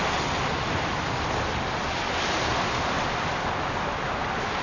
île Percée, Moëlan-sur-Mer, France - Ile percée
Little waves on "Ile Percée", Zoom H6
8 April 2016, 11:59